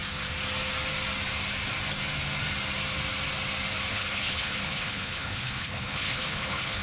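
Angle grinder with a flap disc running at a steady speed, with a constant motor whine, grinding leftover weld off a steel die with a steady hiss of the disc on the metal.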